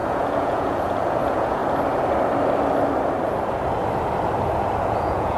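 Steady motorcycle road noise: an engine running under a continuous rush of wind.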